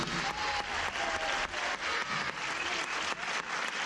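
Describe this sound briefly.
Audience applauding: many hands clapping steadily, filling the hall.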